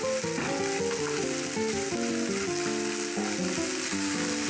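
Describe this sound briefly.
Shrimp and sliced onion sizzling steadily in an aluminium frying pan, stirred with a spatula that knocks and scrapes against the pan now and then.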